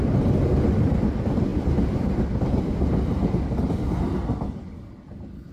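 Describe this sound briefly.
Great Western Railway Intercity Express Train passing close by at a level crossing.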